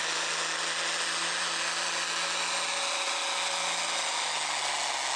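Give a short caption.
International Harvester farm tractor's diesel engine running flat out under heavy load while pulling a weight-transfer sled. Its pitch holds steady.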